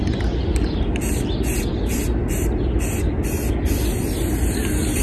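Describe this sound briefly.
Aerosol spray can hissing in many short bursts, with a few longer sprays, as a plastic license plate frame is coated.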